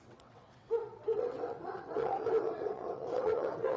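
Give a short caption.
Eight-week-old puppies whining and yelping.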